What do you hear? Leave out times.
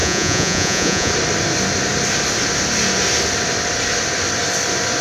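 Lakoni Daytona 100 high-pressure washer running: a steady mechanical drone from its motor and pump.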